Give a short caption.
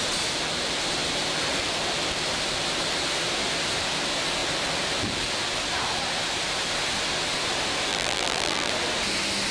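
Steady hiss of a running vial powder-filling line, with no distinct clicks or rhythm.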